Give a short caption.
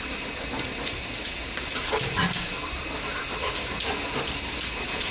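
Sun bears panting and sniffing at close quarters, with scuffs, scrapes and claw clicks on a concrete floor over a steady hiss.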